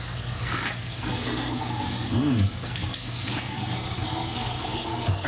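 Water tap running into a washroom sink, a steady rush of water.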